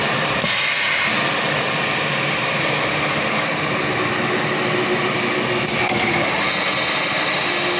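CNC-4040 metal milling machine during an automatic tool change. A short, loud hiss of compressed air comes about half a second in, from the pneumatic tool release at the spindle over the tool carousel. The machine then runs on steadily as the head travels, with a few clicks about five and a half seconds in.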